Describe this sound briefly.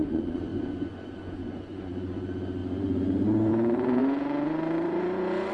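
V6 Ford Mustang making a full-throttle pull on a chassis dynamometer.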